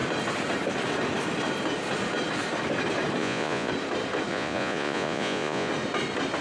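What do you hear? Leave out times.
Empty open-top steel coal cars of a long freight train rolling past, their wheels clicking and clattering steadily on the rails.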